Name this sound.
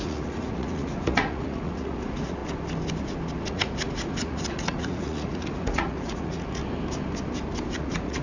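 ink blending tool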